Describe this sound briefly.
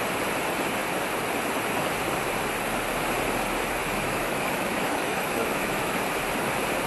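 A fast mountain river rushing over rocks and rapids: a steady, unbroken rush of water.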